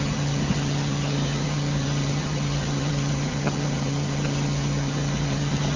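Steady low electrical hum, with a faint click under a second in and another about halfway through.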